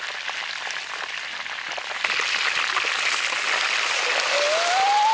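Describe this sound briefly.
Whole ducks deep-frying in a wok of hot oil, the oil sizzling and crackling with a dense patter of pops.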